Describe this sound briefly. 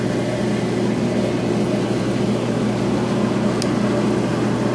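Aquarium pumps running with a steady, unchanging low hum.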